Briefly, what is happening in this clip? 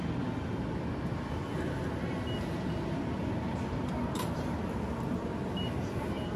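Steady hum of a busy station concourse.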